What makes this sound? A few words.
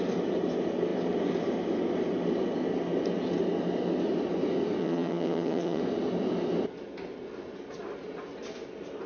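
forge burner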